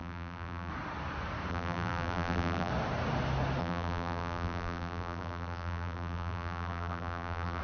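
Steady outdoor background noise with a low hum that swells for a few seconds about one and a half seconds in, then settles.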